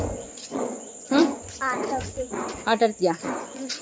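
Insects in the surrounding vegetation giving a steady, unbroken high-pitched drone.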